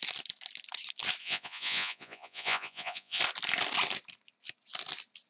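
Crinkly wrapper of a 2012-13 Rookie Anthology hockey card pack being torn open and crumpled by hand, in a dense run of crackling rips for about five seconds. Then come a couple of short crinkles.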